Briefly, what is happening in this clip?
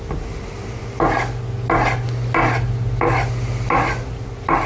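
Chef's knife slicing mushroom caps on a wooden cutting board.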